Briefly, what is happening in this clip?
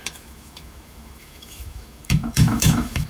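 Small hammer tapping on a folding knife's metal frame laid on a small bench anvil.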